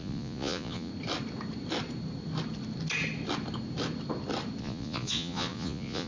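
Chewing a mouthful of raw cucumber, a string of crisp wet crunches about every half second, the loudest about three and five seconds in.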